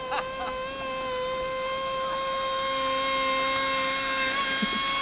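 Radio-controlled mono-hull racing boat's motor running at a steady high whine as the boat skims across snow, slowly growing louder, with a few soft knocks near the start.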